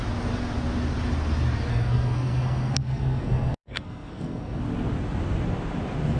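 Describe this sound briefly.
Street traffic with wind on the microphone: passing cars and a low engine hum.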